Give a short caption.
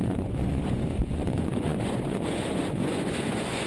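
Rushing freefall wind buffeting a helmet-mounted camera's microphone, loud and unbroken.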